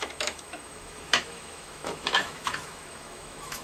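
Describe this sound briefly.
Scattered light clicks and taps, irregular and with no motor running, from hands handling a Riccar sewing machine around the needle and presser foot.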